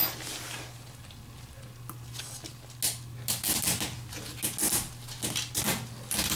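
Small irregular clicks and scrapes of gloved hands fitting plastic washers and nuts onto brass closet bolts set in a plastic toilet flange. A quick cluster comes just after the start, then a run of clicks from about two and a half seconds in, over a faint steady hum.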